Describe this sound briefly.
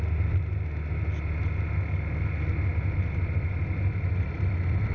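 Motorcycle engine running under way on the road, a steady low drone whose pitch rises and falls slowly with the throttle.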